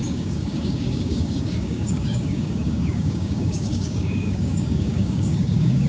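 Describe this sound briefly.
Many small birds chirping and calling in a dawn chorus over a steady low rumble.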